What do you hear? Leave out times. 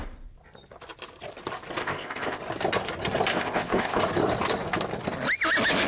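Horse-drawn cab.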